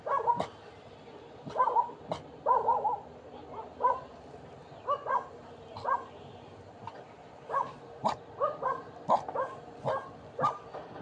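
A dog giving short barks, a dozen or so at irregular intervals, with a few sharp clicks in between.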